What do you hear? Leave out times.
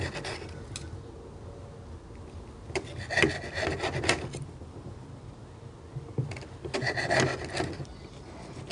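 Knife sawing back and forth through a seared wagyu ribeye on a plate, cutting it into slices. The strokes come in about four short bouts.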